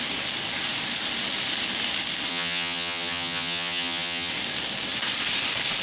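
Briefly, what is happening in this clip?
Steady faint hiss.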